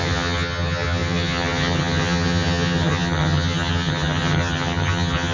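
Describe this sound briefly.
Ford Ranger's 2.2 TDCi four-cylinder diesel idling steadily as a low rumble.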